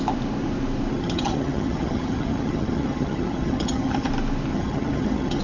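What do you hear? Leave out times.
Computer mouse and keyboard clicks: about ten short, sharp clicks at irregular spacing, some in quick pairs, over a steady low hum.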